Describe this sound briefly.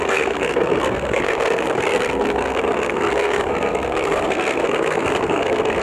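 Steady road noise picked up by a camera on a moving bicycle, with car traffic passing in the next lane.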